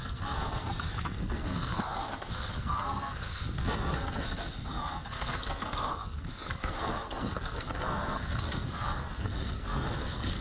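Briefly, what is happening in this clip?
Mountain bike ridden fast down a rough dirt trail.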